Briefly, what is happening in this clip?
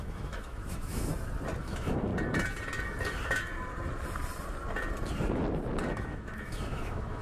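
Windone K20 electric bike being ridden over rough ground, its loose front fender rattling loudly over a rumble of tyre noise.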